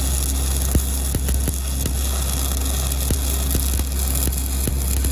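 Stick-welding arc burning a 7018 electrode: a steady crackling sizzle with a few sharp pops scattered through, over a steady low hum.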